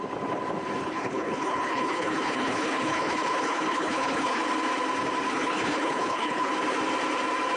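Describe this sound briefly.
Brush sanding machine running, its motors and spinning disc and drum brushes making a steady mechanical whir with a constant high whine.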